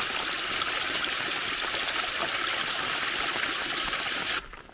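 Rainwater runoff from a road culvert flowing down a stony channel: a steady rush of running water that stops abruptly near the end.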